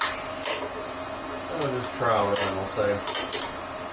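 Several sharp clicks and clinks from hand tools and parts being handled: two near the start and a quick cluster near the end. A brief wordless mumble or grunt falls in the middle. A faint steady shop hum runs underneath.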